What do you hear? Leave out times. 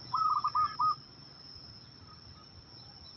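Zebra dove (perkutut) cooing.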